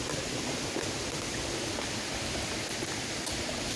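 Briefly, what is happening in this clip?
Footsteps on a creek bed, with irregular sharp snaps and crunches of twigs and dry leaves, about ten in all, over a steady rushing hiss.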